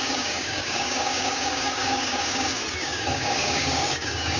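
Cordless drill spinning a wire wheel brush against the threads of an ATV drum-brake adjuster bolt clamped in a vise, scrubbing crusted grime and corrosion off the threads. The drill motor runs steadily under the scratching of the wire bristles on the metal.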